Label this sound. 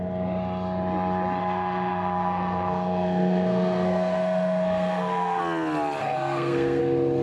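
RC airplane engine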